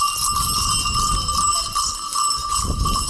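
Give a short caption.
Bells on a pair of working Khillari bullocks jingling steadily as they pull a plough, with a few low rumbles.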